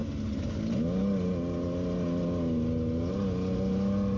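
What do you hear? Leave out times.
Turbocharged Yamaha YXZ-1000R three-cylinder engine running hard under steady throttle.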